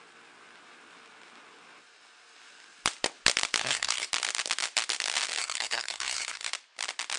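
Black Cat 1.21 Gigawatts 200-gram firework fountain: a steady hiss of spraying sparks, then about three seconds in a sudden, loud, rapid crackling as the fountain starts throwing crackling stars, with a brief lull near the end.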